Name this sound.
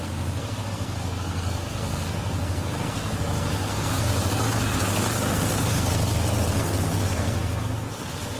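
train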